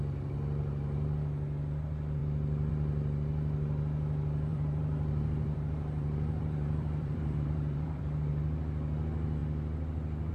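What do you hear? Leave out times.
Heavy truck's diesel engine running steadily under way, heard from inside the cab as a low, even drone.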